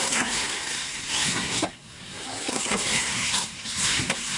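1/10-scale R/C monster truck's motor whining, rising and falling in pitch as the throttle is worked during a run-up and jump, with a brief drop-off about two seconds in.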